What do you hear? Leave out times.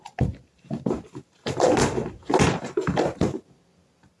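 Two house cats scuffling and pouncing at play on the floor.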